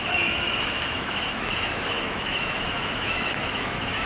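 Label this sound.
insects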